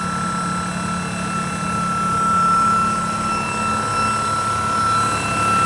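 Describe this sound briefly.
IHI Dynajet 2.6 micro gas turbine generator spooling up.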